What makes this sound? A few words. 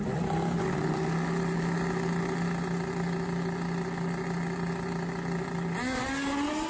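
motorcycle engine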